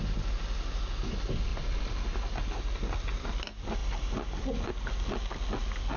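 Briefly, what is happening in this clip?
Meat sizzling on a Korean barbecue grill pan, a steady frying hiss.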